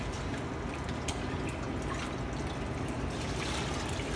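Tap water running steadily in a thin stream into a stainless steel pot, along with water poured from a bowl over rice in a steel saucepan, with a few faint clicks.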